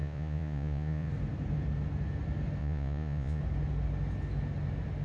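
Steady low electrical hum of electric trains standing at the platforms, with a low rumble underneath; no train passes and nothing sudden happens.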